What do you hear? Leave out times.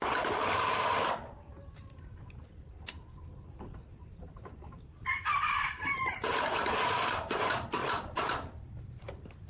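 A rooster crowing in the later part, with scattered knocks and clanks of metal parts being worked on a rusted woodworking machine.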